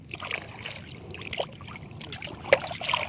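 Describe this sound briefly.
Shallow seawater sloshing and lapping in small swells.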